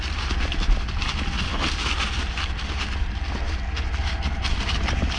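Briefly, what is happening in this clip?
A mountain bike descending a rough downhill trail: wind rushing over the rider's camera microphone, tyre noise and steady rattling from the bike.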